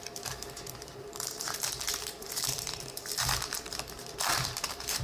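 Foil wrapper of a 2020 Topps Update baseball card pack crinkling in irregular bursts as hands open it, loudest near the end.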